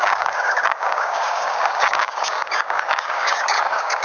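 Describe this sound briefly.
Lock's steel floodgate being hoisted open: a dense crackling, clicking noise that starts and stops abruptly.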